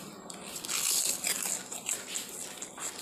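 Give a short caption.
Close-up eating sounds: fried rice being eaten by hand from a paper wrapper, with the paper crinkling and chewing.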